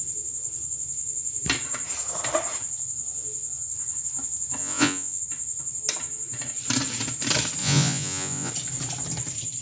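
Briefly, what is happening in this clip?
Hand-cranked stainless steel puran yantra (food mill) being turned to force hot cooked dal through its perforated plate.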